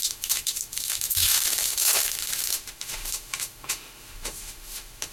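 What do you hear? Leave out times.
A foil Panini Contenders football card pack being torn open and its wrapper crinkled, with quick crackling throughout.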